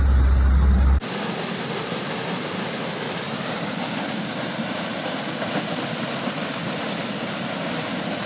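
A rescue boat's motor humming low and steady for under two seconds. After a cut comes a steady rushing noise of floodwater in a street, which cuts out briefly near the end.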